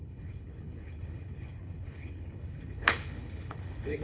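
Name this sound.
golf shot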